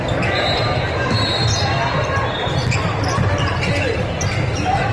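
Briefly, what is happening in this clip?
Basketball game in a reverberant gym: overlapping voices of players and spectators, a basketball bouncing on the hardwood court, and short high squeaks of sneakers on the floor now and then.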